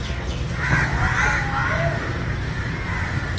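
Crows cawing, a few calls about half a second in, over a low steady rumble.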